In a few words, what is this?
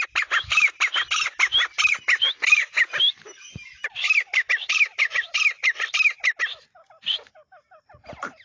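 grey francolin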